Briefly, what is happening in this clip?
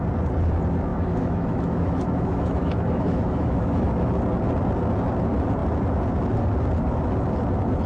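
Steady cabin noise of a police patrol car driven at about 90 to 100 mph: engine drone with tire and wind noise.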